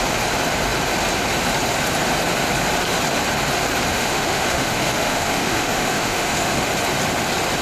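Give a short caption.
Steady rain falling, an even hiss without let-up, with a faint steady tone running underneath.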